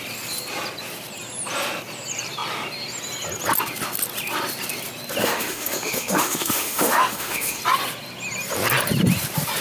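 Doberman playing tug-of-war on a leash, giving short dog vocal sounds amid scuffling and jostling noises. The loudest is a low sound about eight and a half seconds in.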